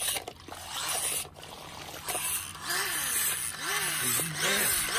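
Paddling-pool water splashing and sloshing as a toy car, then a toy boat, is pushed through it by hand. A run of short rising-and-falling pitched calls sounds over it in the second half.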